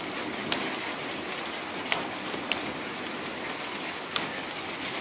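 Steady heavy rain falling, with four sharp taps of drops landing close by.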